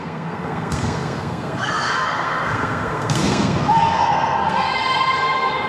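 Volleyball hits during a rally: several sharp slaps of hands on the ball, the loudest about three seconds in, ringing in a sports hall. Shouting voices come in over the second half.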